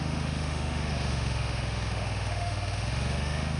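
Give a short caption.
Tracked stump grinder's engine running hard as its cutter wheel grinds a stump down at ground level.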